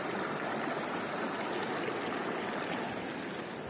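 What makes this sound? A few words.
river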